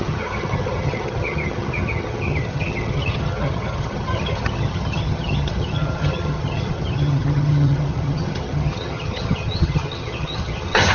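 Steady low rumble of storm wind under runs of short, high chirps from small animals calling over and over. A single sharp click comes near the end.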